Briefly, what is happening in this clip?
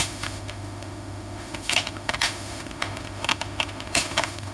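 Plastic DVD keep case being handled, opened and shut: a string of sharp clicks and taps.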